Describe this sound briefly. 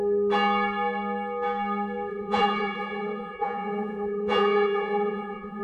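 A single 1948 Petit & Fritsen church bell swinging on its straight yoke.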